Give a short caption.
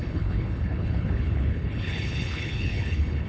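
Freight train cars rolling past close by: a steady heavy rumble of wheels on rail, with a high-pitched wheel squeal that comes and goes several times.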